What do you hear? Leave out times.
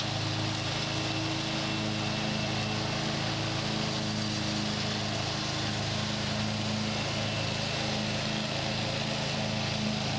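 Engine of a convertible walk-behind commercial lawn mower running steadily as it mows through tall grass and weeds.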